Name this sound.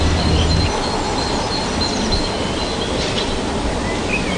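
outdoor ambience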